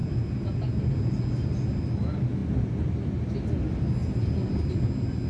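Cabin ride noise of a 71-911EM Lvyonok tram running along the track: a steady low rumble with a faint, steady high tone above it.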